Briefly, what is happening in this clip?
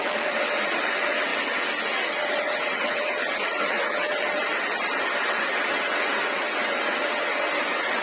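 Vega F 1000 continuous potato-chip fryer line running: a steady mechanical whir of the conveyor and fryer with a constant whine.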